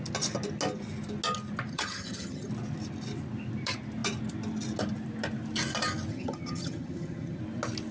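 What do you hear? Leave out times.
A spoon clinking and scraping against a cooking pot and a plate while chicken curry is ladled out, in a string of separate sharp clinks. A steady low hum runs beneath.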